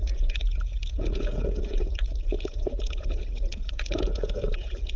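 Underwater ambience from a camera filming a school of fish: a steady low rumble and water sounds, with a few sharp clicks, the loudest about two and four seconds in and one near the end.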